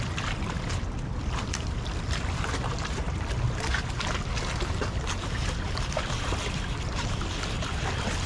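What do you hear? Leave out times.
Steady wind rumble on the microphone with water lapping below, scattered with small clicks and splashes.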